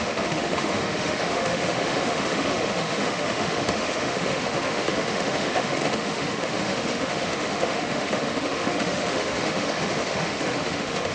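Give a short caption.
Steady rainfall: an even, dense hiss of falling drops that holds the same strength throughout.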